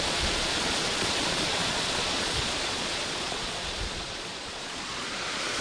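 Shallow rocky stream running over stones: a steady, even rush of water that eases slightly past the middle.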